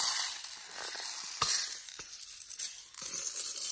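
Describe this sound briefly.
Hands handling and opening small plastic containers and bottles: scattered clicks and taps.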